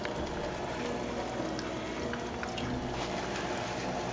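Chicken-broth sauce bubbling steadily in a pan over a high flame.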